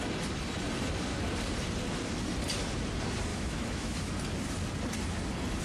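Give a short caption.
Freight cars (tank cars, covered hoppers and flatcars) rolling past close by. Their steel wheels make a loud, steady rumble on the rails, with scattered sharp clicks and clanks.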